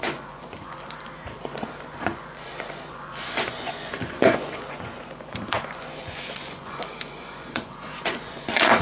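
Small flat screwdriver prying and scraping at the seam of a hard plastic wind-up torch casing: scattered sharp clicks and knocks of metal on plastic, the sharpest about four seconds in, with a louder scuffing noise near the end.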